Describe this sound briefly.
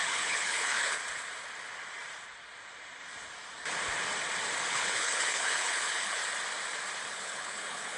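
Sea waves washing ashore: a steady rushing hiss that swells and eases.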